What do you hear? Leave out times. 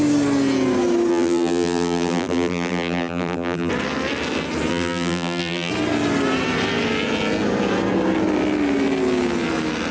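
World Superbike racing motorcycles running hard through a corner one after another, their engines revving up through the gears so the pitch keeps rising and falling.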